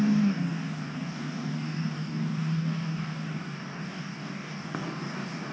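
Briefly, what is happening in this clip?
Tractor diesel engines running in the distance.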